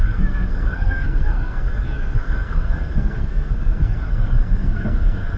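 Many distant voices of a large crowd cheering and calling out at once, blending into a continuous chorus of high shouts, over a low wind rumble on the microphone.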